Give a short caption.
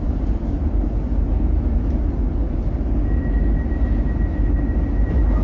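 Steady low rumble and hum of a Cologne Stadtbahn light-rail car standing at an underground platform.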